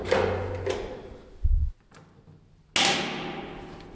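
A few light knocks and clicks, then about three seconds in a single sharp bang that rings out and fades over about a second.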